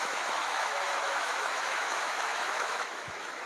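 Audience applauding, a dense steady clapping that drops to a lighter patter about two and a half seconds in.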